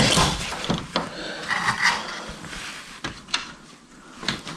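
Clicks and knocks of garage door hardware being handled as a hinge with a new roller is fitted back onto the door section: a quick cluster of knocks at the start, then a few scattered single clicks.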